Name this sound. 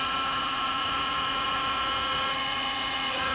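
milling machine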